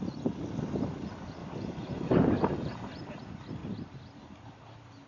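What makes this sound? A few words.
voices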